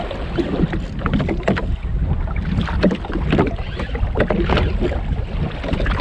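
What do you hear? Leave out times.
Choppy sea slapping and sloshing against the hull of a Sea-Doo GTX jet ski in irregular splashes, over a steady low wind rumble on the microphone.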